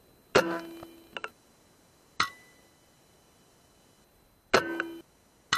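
Four separate sharp shots from a sub-12 ft lb FX PCP air rifle, each dying away quickly, some with a short ring after.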